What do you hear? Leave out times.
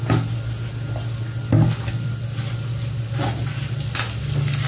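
A wooden spoon knocks and scrapes against a bowl and a pot as crumbled sheep's cheese is scraped onto pasta.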